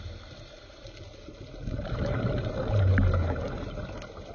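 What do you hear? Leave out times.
Scuba regulator breathing heard underwater.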